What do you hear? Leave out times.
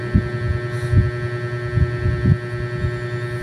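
A steady electrical hum with several fixed tones, over irregular low knocks and bumps.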